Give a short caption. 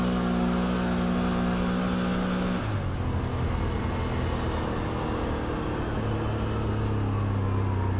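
Can-Am Outlander 650 XMR V-twin engine running with its belt-driven CVT, fitted with a Dalton DBO 650 spring and flyweight kit in the stock primary clutch.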